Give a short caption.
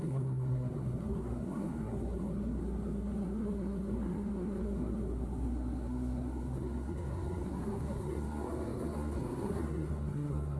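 BMW R1200GS motorcycle's boxer-twin engine running under way.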